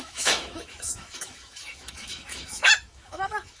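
Pomeranian puppy barking in a few short, high yaps, the loudest one near the end.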